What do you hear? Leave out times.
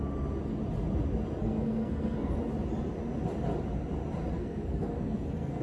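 R68 subway train accelerating.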